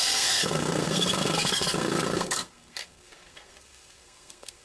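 Cordless drill driving a #8 × 5/8-inch screw through a metal wing bracket into the platform. The motor whirs up with a rising pitch, then runs with a fast rattle for about two seconds before stopping abruptly.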